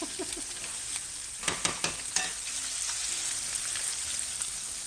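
Yellowtail snapper fillets frying skin-side down in hot avocado oil in a nonstick pan: a steady sizzle, with a cluster of four sharp pops about two seconds in.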